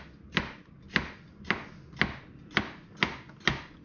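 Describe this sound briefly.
Kitchen knife slicing a peeled, seeded cucumber into half-moons on a plastic cutting board.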